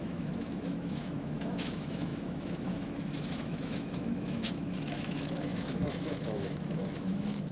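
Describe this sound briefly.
Tatra T3 tram running: a steady low hum with scattered clicks and crackles throughout.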